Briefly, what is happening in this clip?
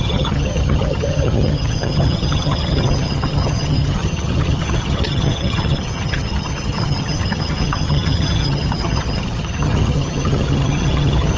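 Sped-up trail-camera audio of wild boars foraging at night: scattered knocks and rustles from the animals.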